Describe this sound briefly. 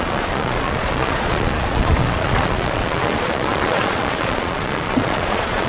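Steady rush of water and waves in a harbour, with some wind.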